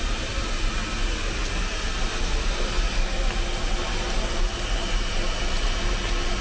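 Steady, loud rushing noise with a low rumble underneath, from a steam locomotive's firebox fire burning in the cab.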